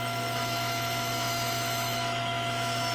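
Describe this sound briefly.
Table saw running with a steady hum, its blade cutting into the back of a length of painted wooden molding passed across it to rough out a coped joint.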